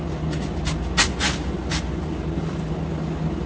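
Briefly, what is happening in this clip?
Artificial flower stems being handled and pushed into floral foam.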